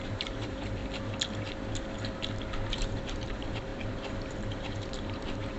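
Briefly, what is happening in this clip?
Two people eating rice and fried food with their hands: chewing, with many small scattered clicks of mouths, fingers and food on plates, over a steady faint hum.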